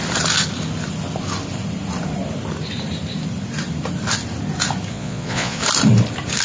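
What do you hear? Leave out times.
A child biting and chewing kerupuk, a crisp Indonesian cracker.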